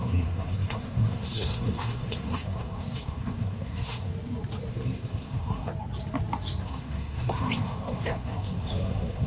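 Dry leaf litter rustling and crackling under a baby macaque as it scrambles over it, heard as scattered brief crackles and clicks over a faint steady background.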